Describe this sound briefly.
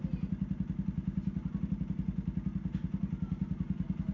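Suzuki GD110's single-cylinder four-stroke engine idling steadily.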